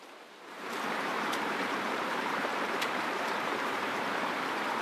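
Small mountain stream running over stones, a steady rushing that comes in about a second in after a quieter stretch of forest air.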